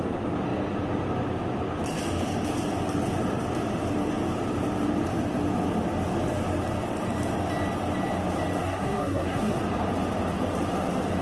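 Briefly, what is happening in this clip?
Horizontal ribbon mixer running: a steady, loud drone from its electric motor and reduction gearbox, with a few steady hums in it.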